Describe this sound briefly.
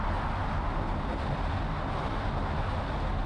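Honda CR-V 1.5 driving along a city street: a steady deep rumble of tyres and engine with road hiss over it.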